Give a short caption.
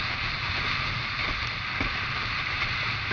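Windsurf board sailing over choppy water: a steady rush of water and wind, broken by a few short sharp knocks.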